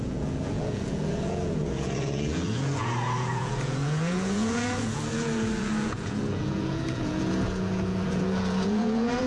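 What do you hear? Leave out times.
Drift car engines revving hard and falling off again and again through tandem drift runs, the pitch climbing and dropping over and over, with tires skidding and squealing.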